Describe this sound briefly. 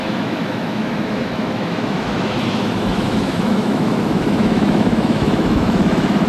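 Marine One, a Sikorsky Sea King helicopter, running as it comes in and taxis: rotor and turbine noise with a steady low hum.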